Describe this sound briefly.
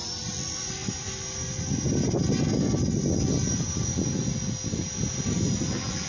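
Small radio-controlled model airplane's motor and propeller whining at a high pitch, the pitch rising and shifting as it throttles up, rolls off the mat and climbs away.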